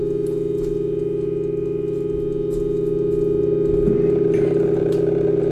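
A steady low hum of several held tones, with a few faint clicks.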